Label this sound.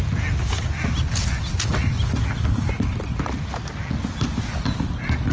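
bird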